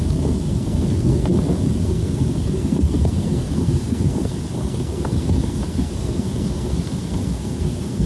Pergola, Malvern, UK - Ducklings Hatching
Recorded after the mallard heart beat this must be the sound of 10 ducklings peckiing their way out of the shells. Recorded with the same contact mic fixed under the roof planks and a MixPre 3